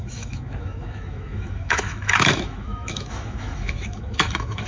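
Sharp clicks and knocks of hard plastic from handling a wireless-earbud charging case and its packaging on a table: a click about two seconds in, a louder, longer clatter just after it, and two more clicks near the end.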